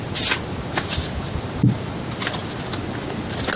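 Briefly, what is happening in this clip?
Paper handling: a glossy journal page being turned over and smoothed down.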